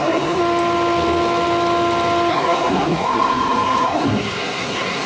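Stepper motors of a CNC-converted Grizzly G0602 lathe whining as they drive the carriage through threading moves on aluminum stock, with the spindle running. A steady whine holds one pitch for about three seconds and stops. After a short pause comes a briefer, higher whine that rises in pitch, holds and falls away.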